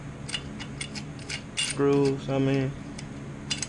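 Light metallic clicks and clinks, scattered and irregular, from bolt and mount hardware being worked by hand on a bicycle engine kit's front mount; the sharpest click falls just before the middle and two more come close together near the end.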